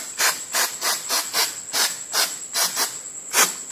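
Aerosol can of plastic trim protectant spraying in short hissing bursts, about three a second, as the nozzle is pressed and released over and over.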